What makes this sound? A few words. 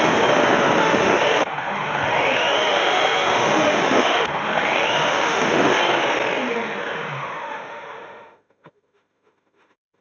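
power saw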